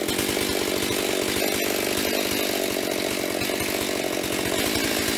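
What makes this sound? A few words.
chainsaw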